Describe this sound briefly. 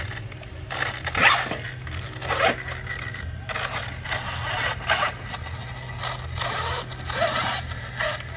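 Radio-controlled trail trucks crawling over rough ground.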